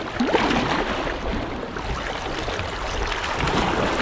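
Water lapping and sloshing steadily around a small fishing boat.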